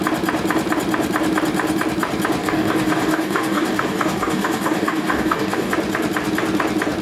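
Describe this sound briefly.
Slavia stationary combustion engine running steadily with a rapid, even beat.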